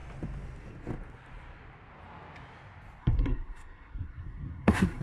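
A cardboard box and its packing being handled as a brake caliper is unpacked: scattered rustling and knocks, with sharp thumps about two and a half seconds in and twice near the end.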